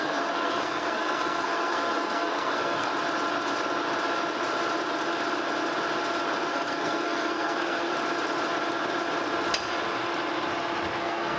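Metal lathe running slowly in its threading setup: a steady mechanical whir of the gear train with several held tones, while a single-point tool cuts an 11-threads-per-inch thread on a metal stud. One sharp click about nine and a half seconds in.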